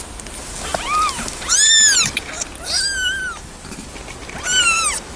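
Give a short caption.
Two-week-old Siamese kittens mewing while they nurse: about ten short, high-pitched mews that rise and fall, scattered through.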